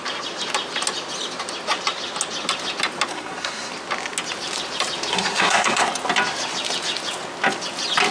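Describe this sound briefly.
Metal clicks and clinks of a wheel hub and bearing assembly being turned and worked by hand onto the axle splines and knuckle, the axle not wanting to go through.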